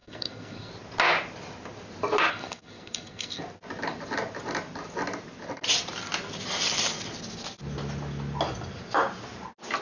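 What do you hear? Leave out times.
Wooden parts and hand tools being handled during table assembly: a string of sharp knocks and clicks of wood on wood.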